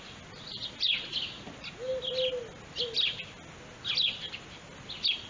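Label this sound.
bird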